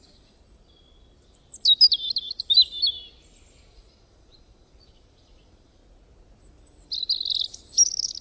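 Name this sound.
bird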